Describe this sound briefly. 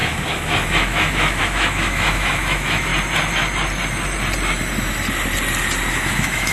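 Off-road vehicle's engine running.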